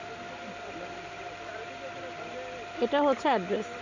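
Steady background murmur of a shop with faint distant voices and a thin steady hum; about three seconds in, a person's voice speaks loudly for under a second.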